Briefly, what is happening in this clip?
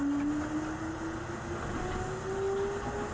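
Rubber-tyred people-mover car of the Yamaman Yukarigaoka Line pulling away from a station, heard from the cab: a drive whine rises in pitch as it gathers speed, over running noise that grows louder with short knocks and rattles.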